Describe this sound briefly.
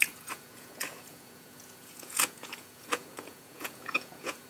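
Close-miked chewing: a person biting and chewing crunchy raw greens and fried fish.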